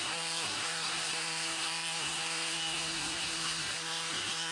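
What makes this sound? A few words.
hedge trimmer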